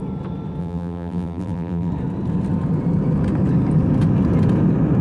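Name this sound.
airplane engine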